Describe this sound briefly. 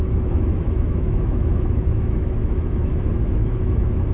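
Car driving at a steady speed: a constant low rumble of road and engine noise, as heard from inside the cabin.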